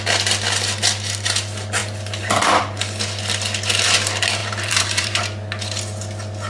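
Baking paper rustling and crinkling as it is handled and laid into a round aluminium cake pan, with small clicks throughout and the loudest crinkle about two and a half seconds in. A steady low hum runs underneath.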